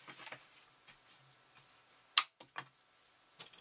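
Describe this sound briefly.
Sped-up working sounds of clay sculpting: scattered clicks and taps of hand tools and copper armature wire against Plasticine clay.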